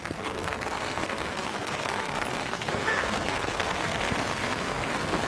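Steady rain falling, a dense hiss of many small drop ticks.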